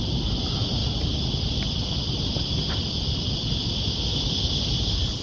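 Steady high-pitched insect chorus with a low rumble underneath and a few light clicks.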